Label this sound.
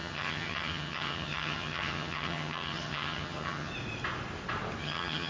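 animal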